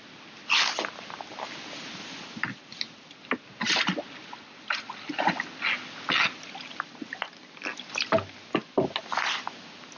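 Irregular clicks, knocks and short rustles of fishing tackle and a landing net being handled, with small water sounds.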